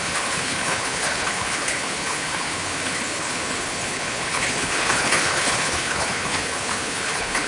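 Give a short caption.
Light rain falling steadily on a corrugated metal roof, an even hiss with a few scattered drop ticks.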